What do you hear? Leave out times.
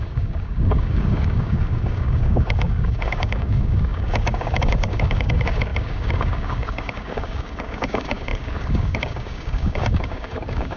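Heavy wind buffeting the microphone on a moving electric unicycle, over the rumble and crunch of its tyre on a loose dirt trail, with frequent small knocks and rattles from gravel and bumps.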